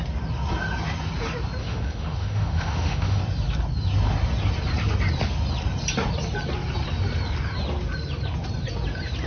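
Domestic chickens clucking with short calls scattered at irregular intervals over a low steady rumble, with one sharp click about five and a half seconds in.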